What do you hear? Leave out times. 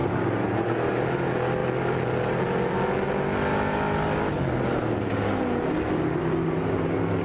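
Dirt-track Sportsman modified's V8 engine heard from inside the open cockpit under racing load, its revs rising and falling repeatedly as the car laps the oval.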